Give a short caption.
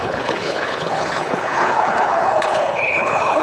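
Ice hockey play heard rinkside: skate blades scraping and carving on the ice, with sharp clacks and knocks of sticks and puck and thuds against the boards.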